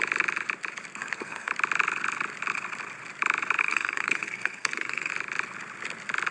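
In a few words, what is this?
cat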